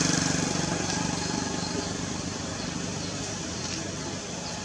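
A motor engine fading away, then steady outdoor background noise with faint, short high chirps repeating near the end.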